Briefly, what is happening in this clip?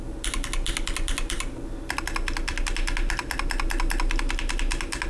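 Fast typing on a 40% aluminium mechanical keyboard with lubed and filmed Kiwi tactile switches and PBT keycaps: rapid keystrokes in four runs with short pauses between.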